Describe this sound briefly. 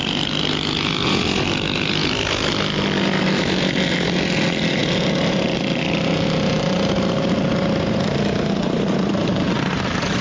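Mini bike engines running together at a steady level, a continuous drone.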